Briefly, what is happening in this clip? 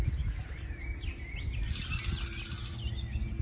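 Songbirds chirping steadily around a lake, broken by three short bursts of hiss.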